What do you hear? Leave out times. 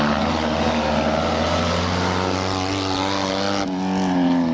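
Fiat 126p rally car's air-cooled two-cylinder engine driven hard, revving up and falling back again and again as it accelerates, lifts and shifts through the corners of the stage.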